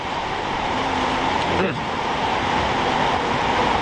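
A steady rushing noise with no rhythm, fairly loud throughout, under a man's brief 'okay'.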